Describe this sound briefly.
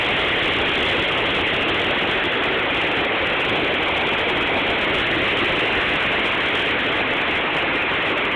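Steady, loud rush of river water pouring over a weir.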